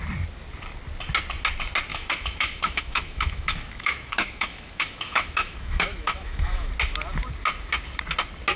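Paintball fire: a rapid, irregular string of sharp cracks from paintball markers shooting and balls smacking the wooden bunker walls, starting about a second in.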